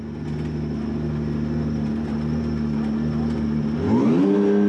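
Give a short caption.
BMW M4 GT3's P58 3.0-litre twin-turbo inline-six idling, stationary.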